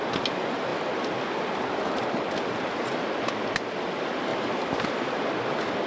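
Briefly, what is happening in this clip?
Steady rush of river water, with sharp clicks and rustling as a fire-resistant cloth is handled and spread over a plastic camping stool.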